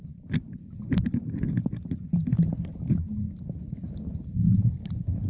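Muffled underwater sound picked up by a camera held below the surface: a low, uneven sloshing rumble with scattered sharp clicks and ticks.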